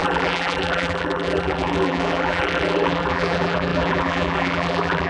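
F-16 fighter jet taking off: a loud, steady rush of jet engine noise at full power, dipping a little about a second in.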